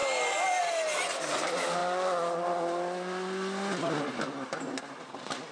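Škoda Fabia Rally2 car's engine dropping in pitch as it brakes into a hairpin, then pulling out of the corner with a steady, slowly rising note. About four seconds in, the engine sound cuts off sharply as the car goes out of sight, leaving a few sharp cracks.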